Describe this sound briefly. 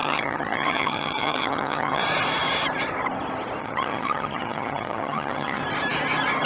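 Peregrine falcon chicks begging for food.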